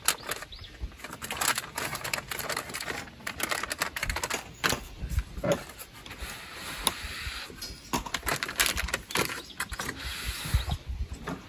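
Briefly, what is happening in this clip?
Camping gear being packed into the back of a van: irregular knocks, clunks and rattles as bags and boxes are set down and slid across a wooden shelf, with fabric bags rustling between them.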